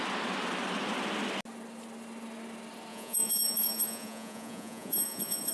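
Outdoor background noise: a steady rushing that cuts off abruptly about one and a half seconds in, giving way to a quieter steady hum with two short runs of bright, high-pitched clinks.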